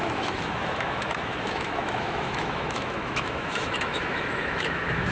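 Steady noise of road traffic from passing cars, with a few faint clicks.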